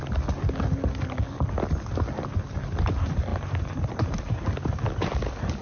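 Horses walking on a soft, muddy dirt trail: irregular, soft hoof thuds with small clicks from twigs and leaves underfoot.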